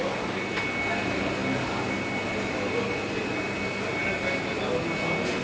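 Steady hum and whir of machinery, with a thin high whine running through it.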